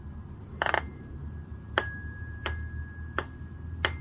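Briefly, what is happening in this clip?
A ping pong ball on a string knocking against the tines of a vibrating tuning fork.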